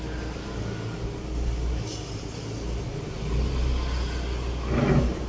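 A low rumble that swells and fades twice, with a brief rustle near the end as the saree fabric is handled.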